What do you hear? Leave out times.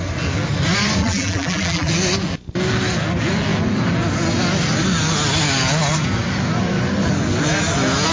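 Several two-stroke 125cc motocross bikes racing, their engines revving up and down as the riders accelerate and shift.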